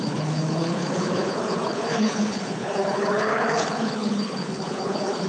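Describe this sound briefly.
Italian honey bees buzzing around an open hive.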